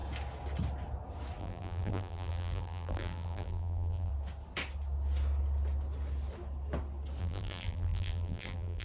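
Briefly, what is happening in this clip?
A bouldering climber's hands and rubber-soled shoes scuffing and tapping on granite in short, irregular clicks and knocks as he moves through an overhang, over a steady low hum.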